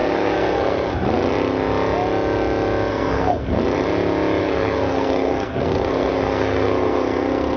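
Old pickup truck's engine held at high revs during a burnout, its rear tyre spinning in a cloud of smoke. The revs drop briefly and climb back up about four times.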